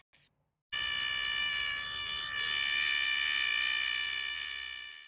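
A drawn-out high voiced "oh" breaks off. After a short silence a long, steady high-pitched tone sounds for about four seconds and then fades out.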